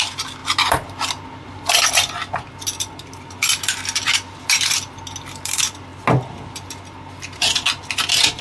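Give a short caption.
A short metal clam knife scraping and clicking against the shells of mirugai (Japanese horse clams) as they are pried open and the meat is cut away, in irregular clusters of sharp scrapes and taps.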